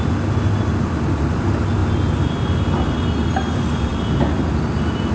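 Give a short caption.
Diesel engine of a hydraulic rotary piling rig running steadily, a low even drone with a few faint clicks over it.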